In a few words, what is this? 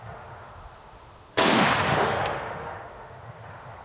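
revolver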